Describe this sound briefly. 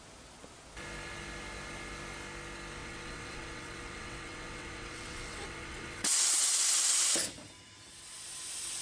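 Pneumatic valve actuator venting compressed air during a partial stroke test.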